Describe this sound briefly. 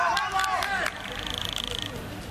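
Outdoor football pitch ambience: scattered voices of players and onlookers calling across the field over a steady low rumble.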